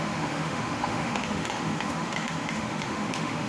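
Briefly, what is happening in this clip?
Steady hum of a running kitchen appliance motor.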